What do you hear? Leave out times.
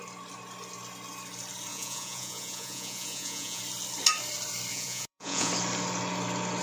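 Metal spoon clinking and scraping against an aluminium pot as a thick masala is stirred, over a steady sizzle of frying.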